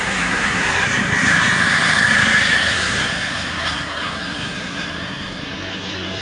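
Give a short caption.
Motor vehicles passing on a road.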